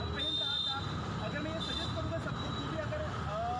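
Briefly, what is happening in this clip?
Road traffic running with many people talking indistinctly, a steady busy-street din.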